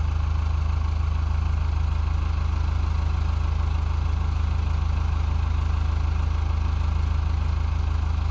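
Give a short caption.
An engine idling: a steady, unchanging low hum.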